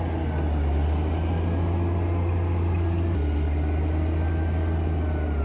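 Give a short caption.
Crawler bulldozer's diesel engine running under load, its pitch rising and falling as the engine works harder and eases off.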